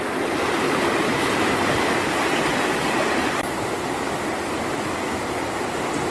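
Fast-flowing river water rushing steadily over shallows. The noise shifts slightly about halfway through, where one stretch of river gives way to another.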